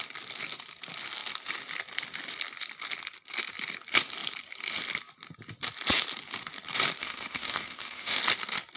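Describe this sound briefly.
Black plastic courier mailer bags crinkling and tearing as they are handled and ripped open, in irregular spurts with a few short pauses.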